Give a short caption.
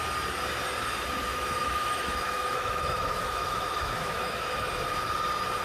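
MooSoo M24 cordless stick vacuum running on its turbo setting: a steady high motor whine over rushing air.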